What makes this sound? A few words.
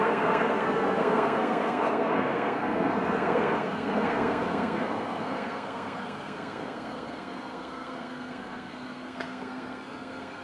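forklift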